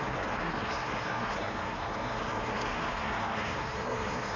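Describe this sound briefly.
Steady rush of road traffic noise that swells and eases.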